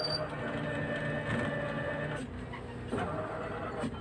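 Fishing boat's engine-driven deck winch running under load, hoisting a brail net full of fish. The steady drone eases off past the middle and picks up again with a knock shortly after.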